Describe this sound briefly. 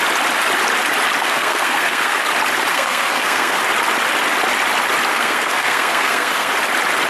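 Steady, even hiss from a cog-railway car standing still at a signal, with no motor or wheel sounds.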